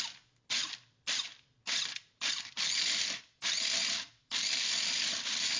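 Food processor pulsed in short bursts about every half second as it chops pistachio nuts in heavy cream, the last two pulses longer. About four seconds in it runs continuously to blend the mixture smooth.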